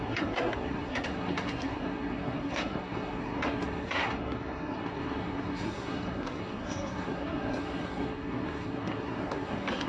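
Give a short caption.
Scattered metallic clicks and clanks from the parts of a motorcycle trailer being handled and taken apart, over a steady low background hum.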